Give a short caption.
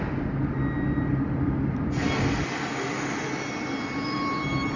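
Warsaw Metro train standing at the platform with its equipment humming.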